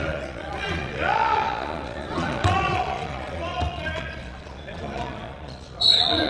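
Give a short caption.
A basketball bouncing on a gym floor, with a few sharp knocks, under players' and spectators' shouted voices ringing in a large hall.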